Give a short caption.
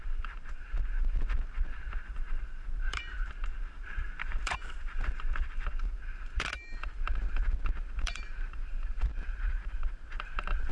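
Wind rumbling on a helmet-mounted camera's microphone as a mountain bike rides fast along a dirt singletrack, with the bike rattling over the bumps.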